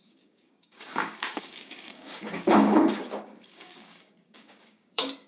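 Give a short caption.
White-painted steel shelf parts of an IKEA Lerberg unit clanking and scraping against each other as they are lifted out of the box.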